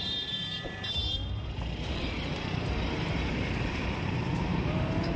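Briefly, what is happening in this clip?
Road traffic noise heard from a vehicle moving along a busy street: a steady rush of engines and tyres as a truck passes alongside.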